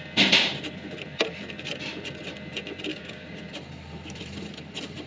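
A brush stroke scraping silicone sealant across radiator fins: one short scratchy swipe about half a second in and a sharp click about one and a half seconds in, then only faint background noise.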